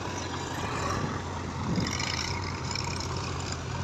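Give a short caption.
JCB 3DX backhoe loader at work, its diesel engine running steadily.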